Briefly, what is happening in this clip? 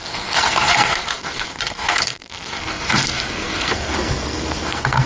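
Thin vacuum-formed plastic sheet of a model building being bent, snapped and worked free along scribed lines: repeated sharp clicks, crackles and scraping strokes that come in bursts.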